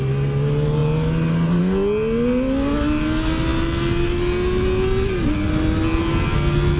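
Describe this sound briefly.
2006 Yamaha R6's inline-four sport-bike engine with a shorty aftermarket exhaust, accelerating with its pitch climbing steadily.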